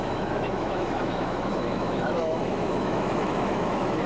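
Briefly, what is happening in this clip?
Airport apron ambience.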